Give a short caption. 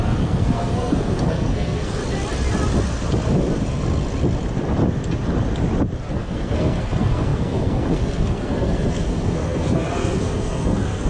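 Steady wind noise buffeting the microphone of a camera riding on a moving bicycle, a continuous low rumble with street traffic underneath.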